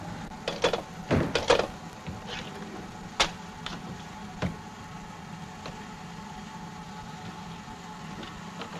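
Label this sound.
train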